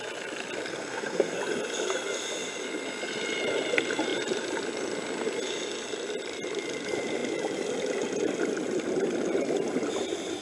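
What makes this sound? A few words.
scuba bubbles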